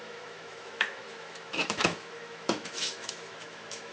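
A few sharp clicks and short rustles from objects being handled on a tabletop: one about a second in, a quick cluster around two seconds, another click and a rustle near three seconds. A steady faint hum runs underneath.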